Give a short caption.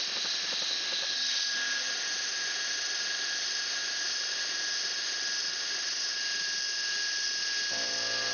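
Converted Grizzly G0704 CNC milling machine running its spindle at 3000 RPM, a 1/4-inch four-flute carbide end mill clearing a pocket in an aluminum block. It gives a quiet, steady whine over a hum.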